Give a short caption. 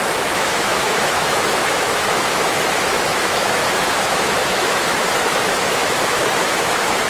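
Shallow mountain river babbling over stones in a small riffle, a steady, unbroken rush of running water.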